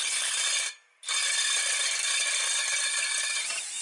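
Electric hand drill running under load as a freshly sharpened 7/32-inch twist bit cuts dry through quarter-inch steel plate. It stops briefly about a second in, then drills on steadily and cuts off sharply at the end as the hole is through.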